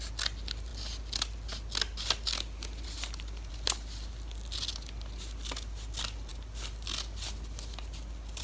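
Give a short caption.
Scissors snipping through folded black paper: several runs of short, sharp cuts with pauses between, and paper being handled.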